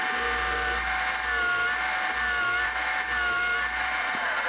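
Drill press boring into a walnut block with a tapered plug cutter: a steady motor whine over the noise of the cutter chewing wood. The whine drops away near the end.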